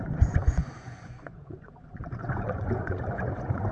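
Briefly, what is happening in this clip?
A scuba diver breathing through a demand regulator underwater, heard from the diver's own camera. Short hissing inhales alternate with longer bubbling exhales, about seven breaths.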